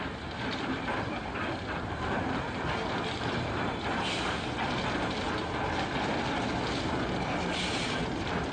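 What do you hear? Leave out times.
Railway locomotive moving slowly in the shed yard, its running gear clanking and knocking irregularly.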